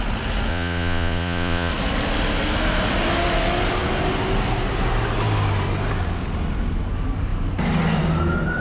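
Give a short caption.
Taxi interior and road noise: a steady low engine and tyre rumble.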